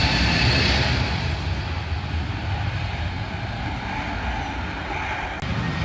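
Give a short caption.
Jet engines of a JetBlue Airbus A321 at takeoff power on its takeoff roll.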